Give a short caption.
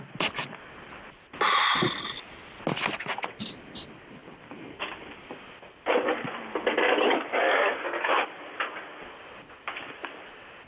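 Handling noise on a video-call microphone.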